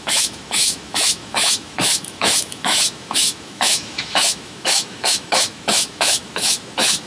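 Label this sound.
paintbrush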